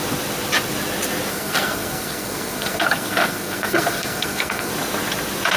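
Light, irregular clicks and ticks of small metal screws being picked through and handled, with a sharper pair of clicks near the end.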